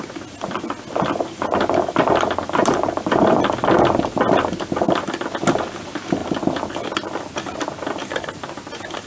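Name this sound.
hand tool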